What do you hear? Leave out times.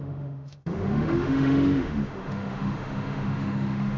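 BMW X3 M40i's 3.0-litre turbocharged inline-six, heard from inside the cabin, running steadily at a low, even pitch while cruising.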